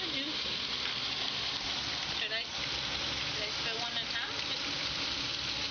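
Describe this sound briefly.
Meatballs frying in oil in a skillet: a steady sizzle.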